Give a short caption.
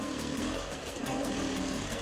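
Enduro motorcycle engine revving up and down again and again as the bike rides.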